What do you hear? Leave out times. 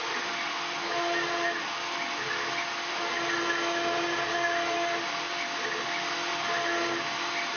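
Small CNC router's rotary-tool spindle running at high speed with a steady whine as the bit cuts an engraved outline into a wooden board.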